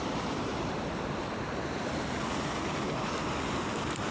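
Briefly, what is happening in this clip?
Steady rushing of a small mountain creek tumbling over little cascades.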